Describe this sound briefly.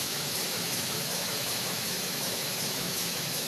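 Four-track pharmaceutical strip packing machine running at a steady speed, sealing tablets into foil strips, with a continuous mechanical whir and hiss.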